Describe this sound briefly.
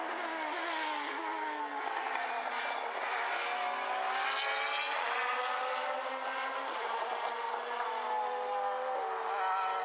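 Racing car engines at full throttle, pitch climbing through each gear and dropping sharply at every upshift, several gear changes in a row.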